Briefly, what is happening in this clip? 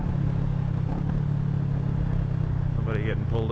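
Motorcycle at highway speed, its engine buried under heavy wind rush on the helmet microphone.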